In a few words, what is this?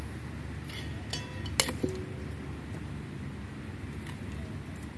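shaker tin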